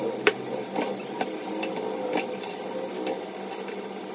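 Lapsi of coarse wheat flour and jaggery roasting in ghee in an aluminium kadai, with a steady low crackle, while a steel spatula stirs it, giving a few sharp clicks and scrapes against the pan.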